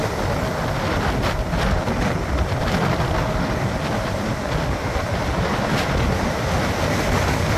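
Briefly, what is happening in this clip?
Heavy storm surf breaking on a beach with strong wind buffeting the microphone: a continuous loud rush of waves and wind with no distinct separate crashes.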